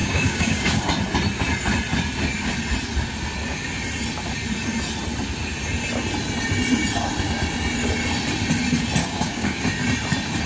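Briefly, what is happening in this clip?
A long rake of LHB passenger coaches passing close by at speed: a steady rumble and hiss of wheels on rail with a clickety-clack as the bogies cross rail joints.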